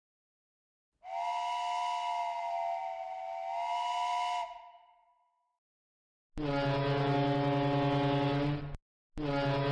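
A multi-tone steam whistle sounds a wavering chord for about three seconds, then fades away. After a pause come two long blasts of a deep, foghorn-like horn, with a short break between them.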